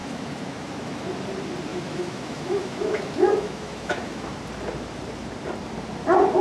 Soundscapes > Nature
An afternoon recording from my back garden.